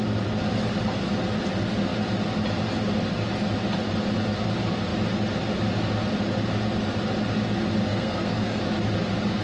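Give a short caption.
A kitchen fan running steadily: a constant low hum under an even airy rush that does not change.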